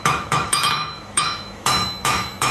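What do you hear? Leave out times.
Hand hammer striking a hot steel bar on an anvil, drawing out a tapered point.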